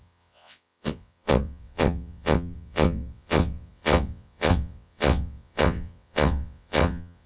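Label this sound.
hammer on anvil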